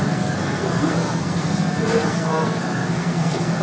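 Steady low mechanical hum of room equipment with faint murmured voices over it.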